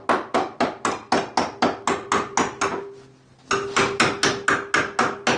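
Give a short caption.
Hammer blows on a steel flat bar clamped in a bench vise, bending it over at the vise jaws.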